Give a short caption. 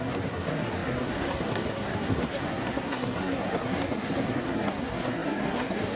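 Double-stack container freight train rolling past: a loud, steady rumble of steel wheels on rail, with repeated clicks of the wheels over the rail joints.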